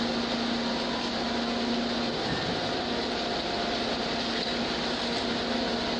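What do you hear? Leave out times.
Concrete mixer truck and concrete pump engines running steadily under load as the truck discharges concrete into the pump's hopper: a constant mechanical drone with a steady hum that drops out briefly a few times.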